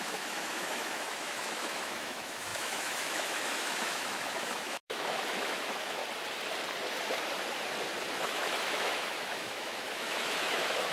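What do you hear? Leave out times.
Small waves breaking and washing up a shelly, sandy beach.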